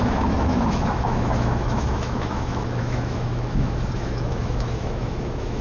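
Street ambience: a steady low traffic hum, swelling briefly near the start as a vehicle passes, with light scattered clicks of footsteps on the sidewalk.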